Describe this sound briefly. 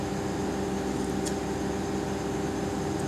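Large scissors snipping the ends of a thread tassel: a dozen or so short, sharp cuts scattered through, some in quick pairs. A steady hum runs underneath.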